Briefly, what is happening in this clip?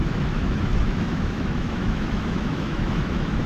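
Steady rushing of a mountain stream tumbling over rocks in a small cascade.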